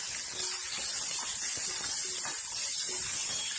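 Diced carrots, potatoes and peas sizzling in oil in an aluminium kadai while a steel ladle stirs them, with short scrapes and clinks of the ladle on the pan and one louder clink about three and a half seconds in.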